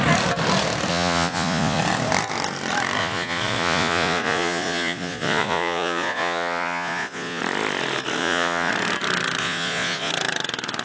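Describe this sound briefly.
Dirt bike engines revving under load on a steep muddy climb, the pitch rising and falling again and again as the throttle is worked.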